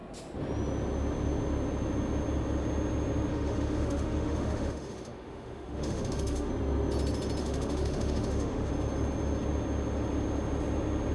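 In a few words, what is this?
vehicle engine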